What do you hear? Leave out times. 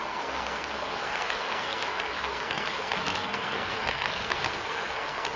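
Piko model train running on its track: a steady rolling rattle of wheels on the rails with the locomotive's small motor, dotted with light clicks.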